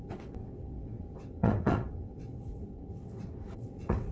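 Kitchenware knocking against a countertop as a stand mixer and a glass mixing bowl are handled: two sharp clunks about a quarter second apart, then a softer knock near the end.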